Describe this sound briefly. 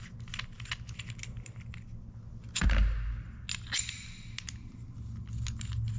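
Small steel parts clinking, tapping and scraping against a cast-iron tractor PTO housing and the workbench as it is worked on by hand.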